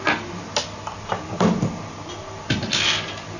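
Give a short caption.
Plastic K'nex pieces clicking and snapping as they are handled and pushed onto rods and connectors.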